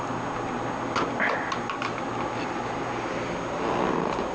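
A few sharp clicks and knocks of computer parts being handled, about a second in and again near the end, over a steady low hum.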